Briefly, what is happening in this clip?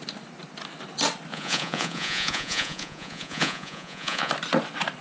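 Folding white panels of a mini photo-studio light box being handled and pressed together at their snap fasteners: irregular sharp clicks and knocks with rustling and scraping in between.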